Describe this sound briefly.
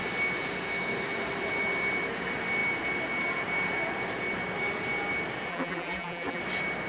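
Supertec 1+6 skip stranding machine (630 mm) running at speed: a steady loud whirring of the rotating bobbin cradles, with a constant high-pitched whine on top.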